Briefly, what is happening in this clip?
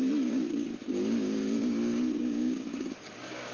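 Dirt bike engine running under load on a singletrack climb, its pitch rising and falling with the throttle, with short drops as the rider backs off.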